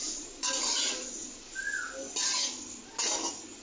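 Flat metal spatula scraping and clattering against a metal kadai as soya chunks are stirred and turned in hot oil, in four strokes: at the start, about half a second in, around two and a half seconds, and just after three seconds.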